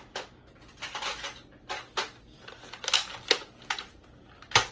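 Sharp plastic clicks and clacks of an old Nerf blaster being handled and loaded with foam darts: about a dozen irregular clicks, the loudest about four and a half seconds in.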